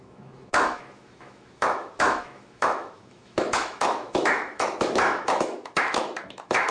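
Slow clap: single hand claps spaced about a second apart, each echoing, then several people join in and the clapping quickens to a few claps a second.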